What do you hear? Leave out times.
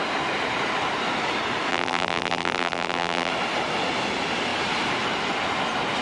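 Long freight train of tank wagons passing close by, pulled by a BB 26000 electric locomotive: a steady rumble and clatter of wheels on the rails.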